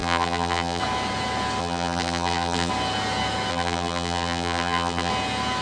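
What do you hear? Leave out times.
Volvo L60F wheel loader's diesel engine running steadily, with a constant high whine over the engine noise.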